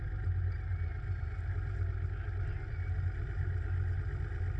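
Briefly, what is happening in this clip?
Evinrude E-TEC G2 150 HO outboard, a direct-injection two-stroke V6, running steadily under way with no clear change in engine speed.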